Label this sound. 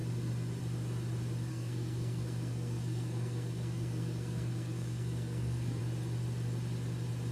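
motor hum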